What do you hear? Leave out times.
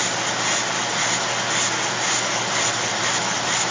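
Small single-cylinder Elderberry model mill engine running slowly and steadily.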